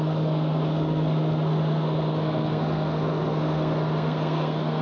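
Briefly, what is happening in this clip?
Cabin noise of a high-wing propeller aeroplane in flight, heard from inside: the engines and propeller drone steadily, with a strong constant low hum under an even rushing noise.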